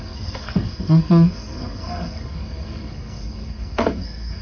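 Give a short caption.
Steady high-pitched chorus of insects chirring in the garden, pulsing evenly throughout.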